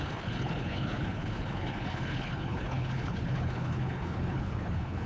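Steady low rumble of outdoor background noise with a faint, even hum.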